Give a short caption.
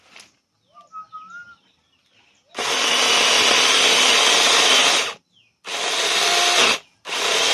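Cordless 21-volt electric mini chainsaw cutting into a log, its motor starting and stopping in many short trigger bursts.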